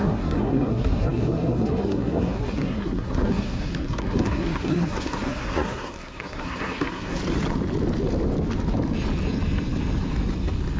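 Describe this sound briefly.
Wind rushing over a body-mounted GoPro's microphone, together with the rolling noise of a Kona Process 153 mountain bike riding a trail.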